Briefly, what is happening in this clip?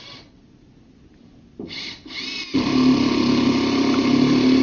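Cordless drill-driver driving a screw into a wooden post to fasten a conduit strap.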